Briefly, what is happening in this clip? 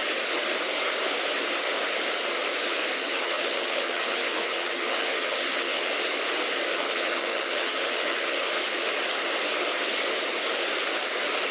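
A steady, even rushing hiss that runs without a break or any change, with no distinct events in it.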